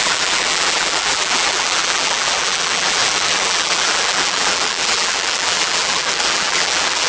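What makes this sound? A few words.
waterfall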